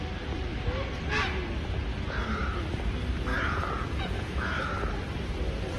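A large bird gives three short harsh calls about a second apart over a steady low background rumble, with one sharp click about a second in.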